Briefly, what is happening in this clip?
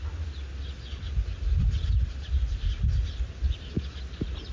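Small birds chirping faintly over and over.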